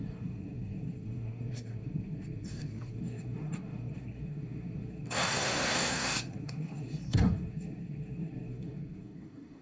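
Aerosol cooking spray hissing into a frying pan for about a second, midway through, over a low steady hum. About a second after the spray stops comes a single sharp knock, the loudest sound.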